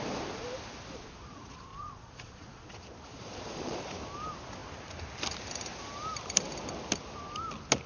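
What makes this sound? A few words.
ocean waves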